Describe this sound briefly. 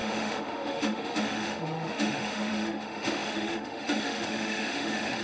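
Bandsaw running and cutting out a small buffalo-horn blank: a steady motor hum under the rasp of the blade.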